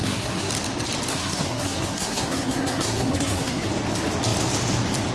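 Scattered airsoft gunfire and BB impacts in a large warehouse hall, heard as irregular sharp clicks and taps over a steady low hum.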